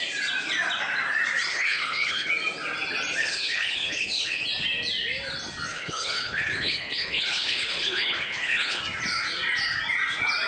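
White-rumped shamas (murai batu) singing in contest, several birds at once: a dense, unbroken tangle of quick rising and falling whistled notes and chirps overlapping without a pause.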